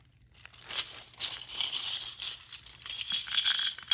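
A clear plastic bag crinkling as it is handled and opened, starting about a second in. Plastic game chips spill and clatter out of it.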